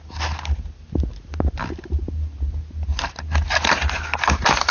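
Small plastic vials of surface-mounted components being handled in a tray: a few scattered clicks and knocks, then, about three seconds in, a denser clatter of plastic containers knocking together and parts rattling inside them. A low hum runs underneath.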